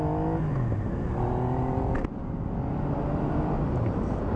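Yamaha FZ-09's three-cylinder engine with an aftermarket exhaust, accelerating hard: it revs up, drops through a gear change about half a second in and pulls again, then the throttle snaps shut about two seconds in with a pop from the exhaust, leaving the engine running on the overrun under wind noise.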